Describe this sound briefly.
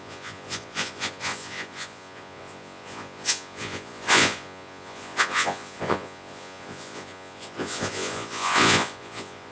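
Irregular clicks and taps of an HP Stream 13 laptop's plastic case and parts being handled and worked with a small screwdriver during disassembly.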